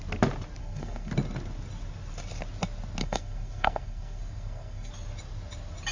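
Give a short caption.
Irregular light clicks and knocks from handling kitchen containers: a plastic jar with a red screw lid being opened and closed and a glass bottle being turned in the hands, over a steady low background rumble.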